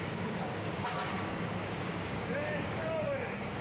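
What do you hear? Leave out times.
Fire engines rolling slowly past with their engines running, mixed with the voices of onlookers.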